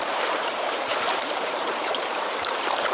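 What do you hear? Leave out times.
Shallow, rocky stream running over cobbles in a steady rush.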